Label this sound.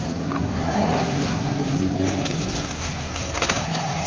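leaves rustling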